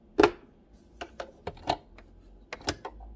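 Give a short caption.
Electric domestic sewing machine stitching two layers of fabric in short runs.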